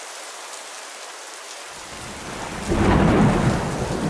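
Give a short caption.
Steady rain falling.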